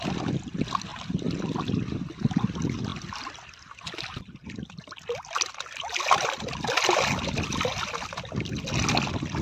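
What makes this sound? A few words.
water lapping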